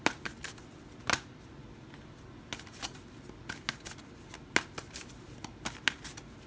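A deck of oracle cards being shuffled by hand: an irregular series of short, crisp card snaps and flicks.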